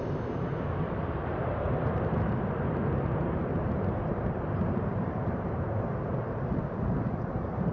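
A loud, steady roar of a flying engine that cuts in suddenly at the start and holds unbroken throughout.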